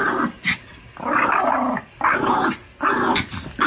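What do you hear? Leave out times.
A dog growling in a string of short, rough bursts, about seven in all.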